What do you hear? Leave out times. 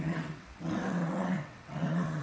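Two dogs play-fighting, growling in short bursts over and over, a few louder and sharper than the rest.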